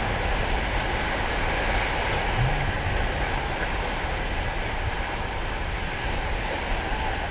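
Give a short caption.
Steady rush of river water with wind noise on the microphone.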